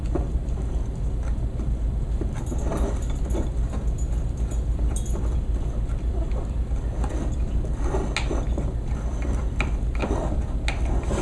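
A utensil clicking and scraping irregularly against a glass mixing bowl as flour, yeast and water are stirred into pizza dough, over a steady low hum.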